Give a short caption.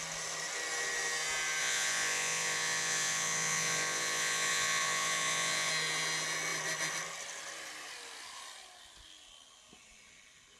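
Electric angle grinder with a cutting disc running and cutting into the metal of a 4x4's front bumper bracket, with a steady high whine over a low motor hum.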